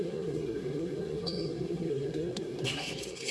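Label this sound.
power hammer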